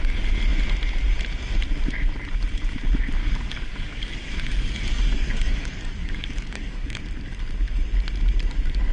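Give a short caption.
Wind buffeting an action camera's microphone during a fast downhill snowboard run, a steady deep rumble, with the hiss of a snowboard sliding and carving over snow.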